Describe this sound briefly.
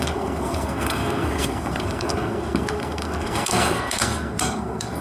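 Scattered sharp clicks and knocks over a faint steady hiss.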